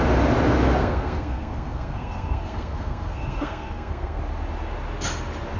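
Engine and road noise heard from inside a double-decker bus. The noise drops away about half a second in as the bus slows, leaving a low engine hum. Near the end there is one short, sharp hiss of air from the air brakes.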